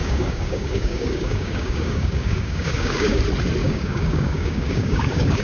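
Wind buffeting the microphone in a low, unsteady rumble over sea water washing against shoreline rocks, with a brief louder rush about three seconds in.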